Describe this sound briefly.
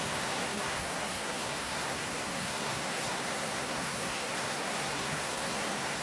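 Steady, loud rush of whitewater pouring through a rocky river rapid.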